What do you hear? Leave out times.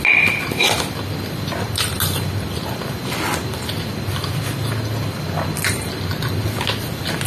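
Metal spoon clinking and scraping through a rice meal wrapped in paper, with scattered sharp clicks and taps and some chewing.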